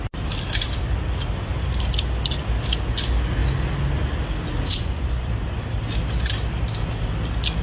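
Light, irregular metallic clinks and scrapes as a truck axle spindle is turned out of its threaded bushing, by hand and then with locking pliers, over a steady low rumble.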